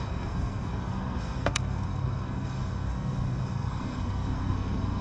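Steady low drone of distant engines, with one sharp click about two seconds in.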